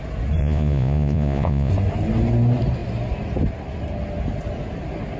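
Road traffic passing on the street below: one vehicle's engine hum swells about half a second in and fades after about three seconds, over a steady low rumble.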